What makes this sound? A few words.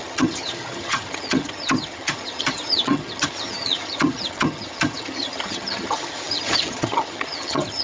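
chopping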